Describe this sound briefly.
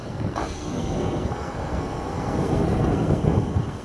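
Small mini-bike engine running hard under the rider, its pitch rising and falling with the throttle through the corners, with a low rumble of wind on the microphone.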